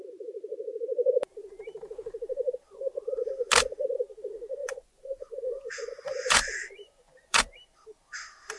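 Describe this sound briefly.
Male black grouse lekking.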